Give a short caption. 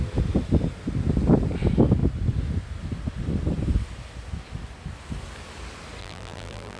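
Wind buffeting the phone's microphone.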